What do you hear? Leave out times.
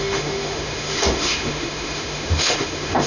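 A few light clicks and knocks in a quiet kitchen.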